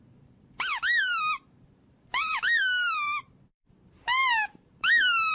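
Four high-pitched whining squeaks in a row, each rising then falling in pitch. The last is drawn out and holds steady toward the end.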